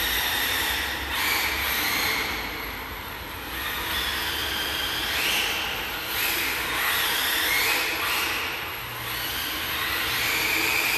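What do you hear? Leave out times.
Electric radio-controlled drift car running and drifting on concrete: its motor whines up and down in pitch with the throttle, over and over, with the hiss of tyres sliding.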